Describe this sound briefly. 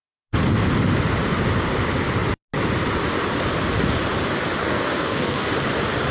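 Swollen river in flood, its water rushing with a steady, even hiss.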